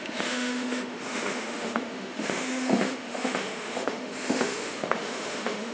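Footsteps on a hard floor, about one step a second, under a steady hiss.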